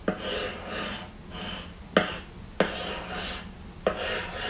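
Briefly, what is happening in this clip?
White pencil sketching lines on a laminate drawer front: a faint series of short scratchy strokes, about a dozen, each starting with a light tap as the tip meets the surface.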